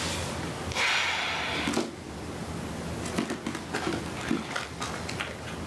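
A paperback book being handled. A soft rustle about a second in ends with a tap, then come a few light page flicks and taps, over a steady low room hum.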